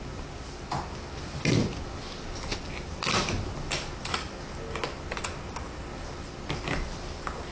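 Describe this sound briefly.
Tegu magnetic wooden blocks clicking and knocking together and onto the table as pieces are picked up and placed.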